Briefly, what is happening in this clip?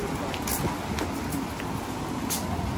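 City street noise while walking: a steady low rumble of traffic.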